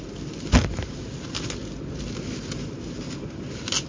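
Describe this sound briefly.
Bubble wrap and plastic packaging crinkling and tearing as a parcel is unwrapped by hand.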